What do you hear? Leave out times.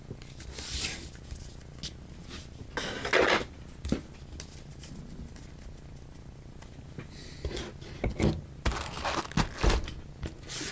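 Baseball cards and foil packs handled on a tabletop.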